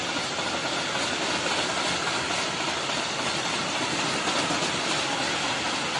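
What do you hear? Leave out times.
Freight train of open wagons passing over a level crossing at speed.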